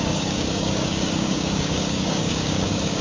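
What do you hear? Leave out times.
Steady low mechanical hum, several held tones together, with a constant hiss above it that does not change.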